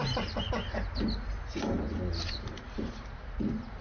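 Birds calling: small high chirps now and then, over short low clucking notes that come every half second to a second.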